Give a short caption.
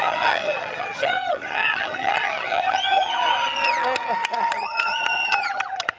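Young children's high-pitched voices shouting and cheering over one another.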